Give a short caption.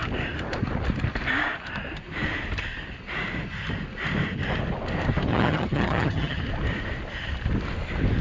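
On-board sound of a mountain bike descending a dirt trail at race speed. Wind buffets the microphone over the rumble of tyres on the dirt, with rattling and knocks as the bike hits bumps.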